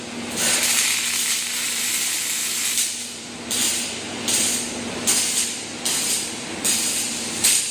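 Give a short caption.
Wire-fed robotic arc welding: the arc hisses and crackles steadily over a low hum from the welding cell.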